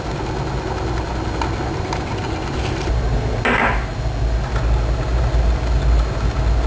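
Homemade electric motor, a magnet-wire coil spinning in bent paper-clip supports over a magnet, running with faint scattered ticks and rattling from the coil's wire ends in the clips. A little under three and a half seconds in there is one sharp, loud clack as the coil is handled in its supports.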